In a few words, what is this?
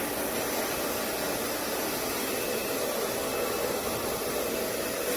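hair dryer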